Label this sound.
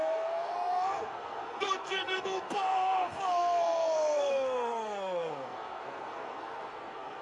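commentator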